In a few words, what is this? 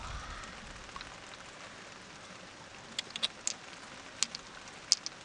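clicks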